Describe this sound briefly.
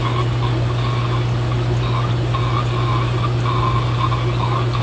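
Aquarium water splashing and trickling as fry are moved between tanks.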